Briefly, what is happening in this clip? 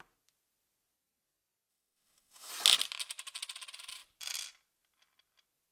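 Clinks, taps and scrapes of small hard objects being handled.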